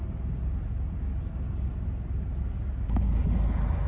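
Low, steady rumble of a car's engine running, heard inside the cabin, growing louder for the last second.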